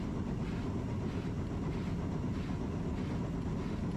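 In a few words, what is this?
steam train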